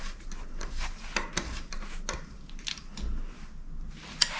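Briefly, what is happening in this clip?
Black Shimano Deore LX rear derailleur being bolted onto a bicycle frame's dropout with a hand tool: irregular small metal clicks, taps and scraping as the tool turns the mounting bolt and the derailleur is shifted into place.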